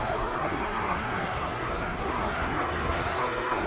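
Twin turbofan engines of a Boeing 787-8 running at high power on the runway: a steady, loud roar with an unsteady low rumble beneath it.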